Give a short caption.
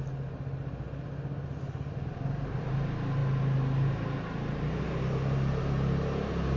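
Vespa GTS 300 scooter's single-cylinder four-stroke engine running under way, its note shifting a few times as the throttle opens and eases off, heard from the rider's seat inside an underground parking garage.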